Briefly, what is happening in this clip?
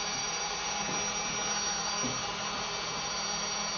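DJI FPV drone's motors and three-blade propellers starting up suddenly and whining.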